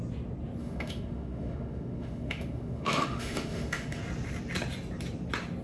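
Small handling clicks from a glass olive-oil bottle and its screw cap being closed by hand, with one sharper clink about halfway through and a softer one near the end.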